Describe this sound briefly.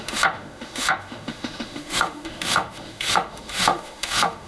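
Cleaver chopping a peeled onion into dice on a wooden cutting board.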